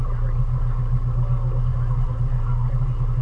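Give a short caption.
20 hp Mariner outboard motor running steadily at cruising speed, a constant low-pitched drone heard close up from aboard the small cruiser it is pushing along.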